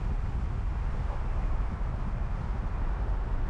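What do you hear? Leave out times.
Steady low rumble of a car on the move: road and engine noise with no breaks.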